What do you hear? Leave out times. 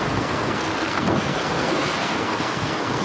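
Water rushing and splashing along the hulls of a Telstar 28 trimaran sailing at speed, with wind buffeting the microphone.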